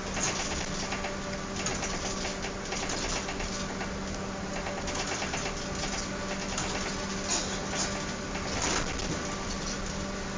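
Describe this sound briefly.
Inside a 2009 Gillig Advantage transit bus under way: its Cummins ISL diesel and Allison B400R transmission give a steady drone with a held, even-pitched howl over loud road noise. Frequent rattles and knocks cut through it.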